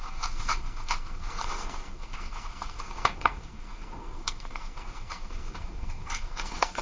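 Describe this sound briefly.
Paper rustling and crinkling as hands push a folded tab through a slot in a rolled paper cone, with many small clicks and scrapes.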